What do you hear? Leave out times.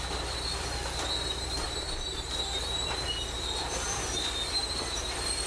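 Crawler bulldozer working, its diesel engine running steadily, with a continuous high-pitched squeal from the steel tracks.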